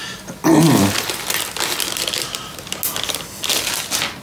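Small plastic zip bags of game pieces crinkling and rustling as they are handled. The loudest rustle comes about a second in, followed by lighter crinkles and small clicks.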